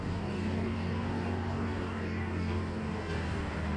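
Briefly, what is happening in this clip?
Snowmobile engine running steadily at cruising speed while towing a loaded sled, a loud, even drone.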